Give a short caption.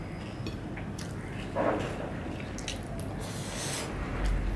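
Eating with the fingers: a hand mixing and squishing chicken bhuna khichuri on a plate, with scattered short wet clicks and smacks.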